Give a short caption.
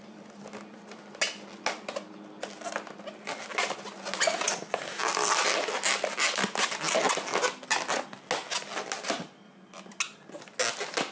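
Inflated latex modelling balloons rubbing and squeaking against each other and against the hands as they are twisted and locked together, in irregular bursts with brief quieter pauses.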